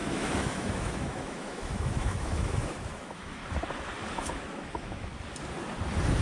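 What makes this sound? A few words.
ocean waves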